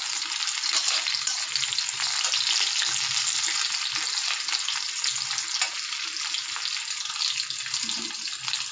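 Onions, garlic, cashews and whole spices sizzling in hot oil in a metal kadhai, with scattered clicks and scrapes from a metal spatula stirring them.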